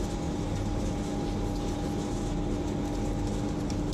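Steady machine drone of kitchen equipment, with a constant pitched hum under an even noise. A couple of brief clicks near the end.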